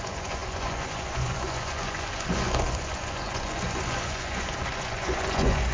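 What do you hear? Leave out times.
Spaghetti and minced beef sauce sizzling in a hot stainless steel pan as they are tossed together with kitchen tongs, with a few short knocks of the tongs against the pan.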